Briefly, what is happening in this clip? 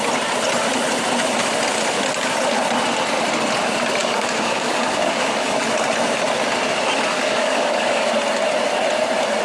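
Ride-on miniature railway train running past at a steady pace, with an even mechanical clatter from its locomotive and its wheels on the rails.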